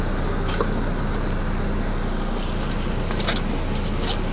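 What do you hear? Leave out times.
A vehicle's engine idling steadily as a low hum.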